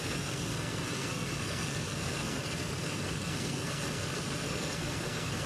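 Fiatagri combine harvester running steadily under load while its unloading auger discharges wheat grain into a trailer: a continuous heavy drone with a hiss of machinery and pouring grain over it.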